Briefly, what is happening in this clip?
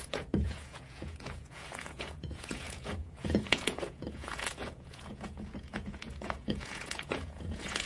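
Hands pressing, poking and stretching slime, making a run of sticky pops and crackling clicks as air pockets burst.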